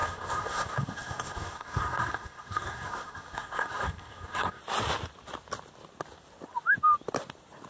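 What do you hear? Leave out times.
Weimaraner puppies and an adult Weimaraner moving and scuffling in dry grass close to the microphone: scattered rustles, light footfalls and clicks, with stretches of low rumbling bumps from the microphone being jostled.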